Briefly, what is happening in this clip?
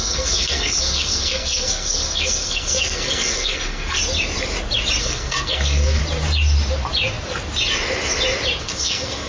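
Small birds chirping in the background, many short faint chirps.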